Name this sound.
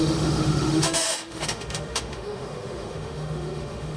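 press machine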